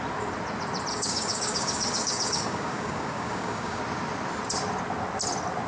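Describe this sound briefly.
Eastern chipmunk giving its clucking alarm call.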